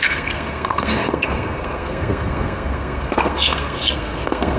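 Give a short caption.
Tennis ball struck back and forth on an outdoor hard court: a string of sharp pops from racket strikes and ball bounces.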